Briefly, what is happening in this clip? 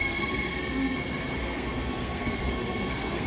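ODEG Siemens Desiro HC double-deck electric multiple unit moving past close by, its electric traction drive whining in several steady tones over a continuous rumble of wheels on rail.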